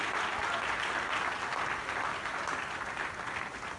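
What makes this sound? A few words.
applause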